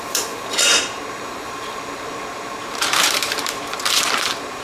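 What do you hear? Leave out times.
Hand-handling noises: two sharp clicks.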